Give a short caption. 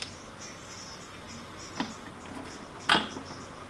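Glass jars and bottles being set down and shifted on a wooden kitchen cabinet shelf.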